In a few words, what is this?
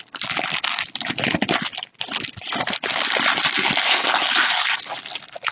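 card pack wrapper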